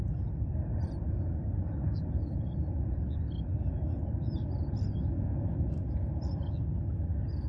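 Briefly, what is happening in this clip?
Steady low rushing of sea and wind along the rocky shore, with short high bird chirps scattered throughout.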